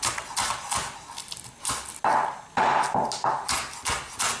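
Chef's knife chopping through spring onions onto a wooden cutting board: a string of sharp, irregular knocks, about two to three a second.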